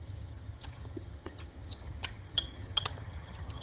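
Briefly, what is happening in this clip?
A few scattered small metallic clicks and taps of an Allen key seating in and turning the blade-clamp screws on a DeWalt DCP580 cordless planer's cutter head, loosening them to free the worn blades.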